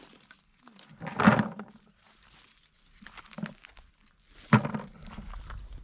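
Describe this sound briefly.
Acorns being gathered by hand from dry oak leaf litter and dropped into a plastic bucket: separate knocks and short rustles of dry leaves.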